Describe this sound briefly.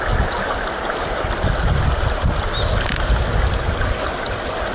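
Shallow river running over rocks, a steady rush of water.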